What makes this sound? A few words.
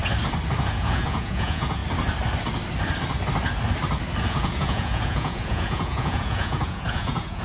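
freight train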